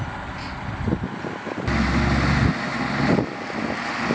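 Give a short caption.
Heavy earthmoving machinery running. First a tipper truck's diesel engine with its raised bed emptying soil.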